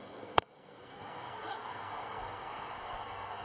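A cricket bat striking the ball: one sharp crack about half a second in, the shot that goes for four. After it, a steady background noise swells up and holds.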